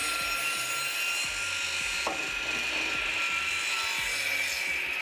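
Bäuerle pendulum (swing) crosscut saw running with a steady high blade whine as it is pulled through a board. The cutting noise eases off about five seconds in as the cut finishes, while the blade keeps spinning.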